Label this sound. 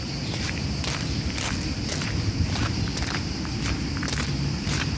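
footsteps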